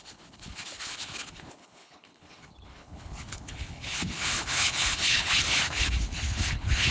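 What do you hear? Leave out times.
A hand rubbing and pressing new carpet down onto a glued car floor.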